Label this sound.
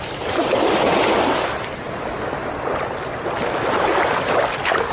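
ocean waves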